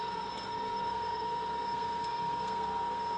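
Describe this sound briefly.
Steady machinery hum with several constant whining tones.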